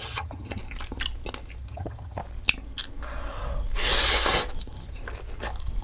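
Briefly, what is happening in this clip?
Close-miked eating of chewy instant noodles: steady wet chewing and mouth smacks.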